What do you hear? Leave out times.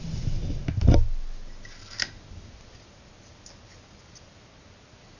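Handling noises: a brief rustle.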